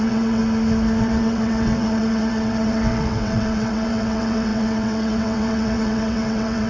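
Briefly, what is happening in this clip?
Steady machine hum with a clear, unchanging pitch.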